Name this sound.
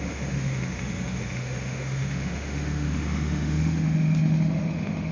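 engine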